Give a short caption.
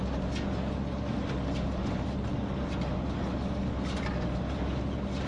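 Tractor engine running steadily while pulling a small square hay baler that is working.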